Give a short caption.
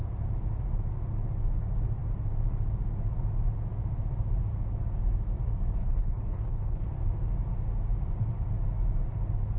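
Steady low rumble of a car in motion, with its road and engine noise unbroken throughout.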